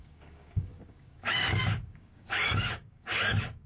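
Cordless drill/driver running a screw into a wooden frame in four short bursts about a second apart, after a few light clicks.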